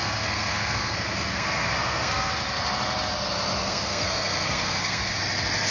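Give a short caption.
Heavy KamAZ dump truck's diesel engine running steadily at low revs as the truck crawls through deep mud, an even low drone.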